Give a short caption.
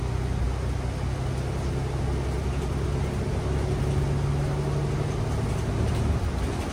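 Cabin sound of a 2020 New Flyer XN35 natural-gas transit bus under way: its Cummins Westport L9N engine and Allison automatic transmission drone as the bus accelerates.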